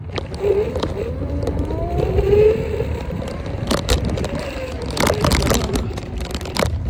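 Electric scooter rolling over rough, cracked asphalt: a steady low rumble of the small wheels, with several sharp knocks as they hit cracks and bumps, a cluster of them just past the middle and one more near the end.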